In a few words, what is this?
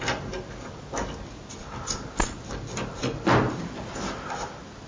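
door handle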